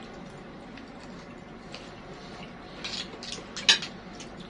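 Metal spoons clinking and scraping against plates of fatta rice and meat. A few sharp clicks come in the second half, the loudest a little before the end.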